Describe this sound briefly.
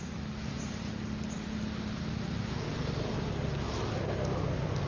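A motor vehicle going by.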